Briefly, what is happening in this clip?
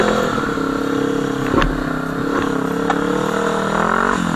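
Sport quad's engine being ridden.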